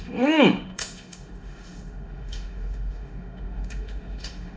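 Mud crab claw shell being cracked and peeled apart by hand, a sharp crack about a second in followed by small clicks and crackles as the claw meat is pulled out. Near the start a short hum from the eater rises and falls in pitch.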